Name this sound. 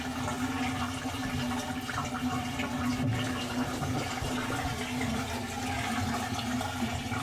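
washing machine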